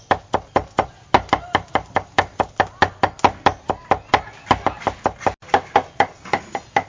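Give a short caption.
Cleaver chopping garlic on a round wooden chopping board.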